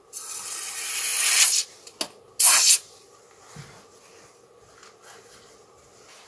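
Aerosol can of Fluid Film lanolin rust-proofing oil spraying through a thin extension straw: a hiss of about a second and a half that grows louder, then a second short burst about a second later. A soft thump follows about a second after that.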